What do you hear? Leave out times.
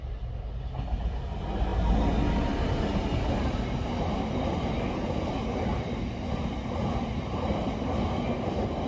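Diesel-hauled freight train passing.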